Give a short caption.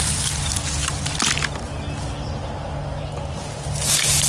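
Hand picking through grass and matted plastic litter: rustling and crinkling, with irregular sharp clicks and ticks of small plastic pieces such as bottle caps.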